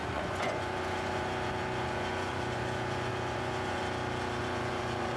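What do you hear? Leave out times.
Bucyrus-Erie 20-H excavator's Detroit Diesel 4-71 two-stroke engine running steadily under working load while the machine digs, swings and dumps. Its pitch shifts slightly now and then.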